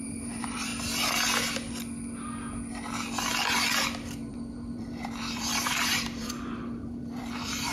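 Knife blade drawn through set coconut agar-agar pudding and scraping along the bottom of the metal plate, in four separate strokes about two seconds apart.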